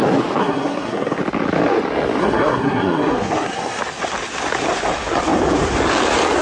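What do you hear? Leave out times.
Wind rushing over a phone microphone carried down a snowy slope, mixed with the scrape of snow under a moving snowboard.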